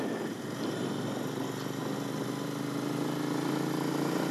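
Royal Enfield Interceptor 650's parallel-twin engine running under way, its pitch rising steadily from about a second in as the bike gathers speed, with wind and road noise over the helmet-mounted microphone.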